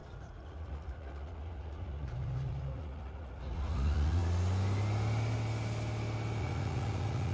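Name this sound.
fire truck engine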